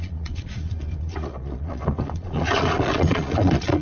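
Jet ski engine being lifted by hand out of its fibreglass hull: scattered knocks and clicks, then a louder run of scrapes and knocks over the last second and a half as it comes free.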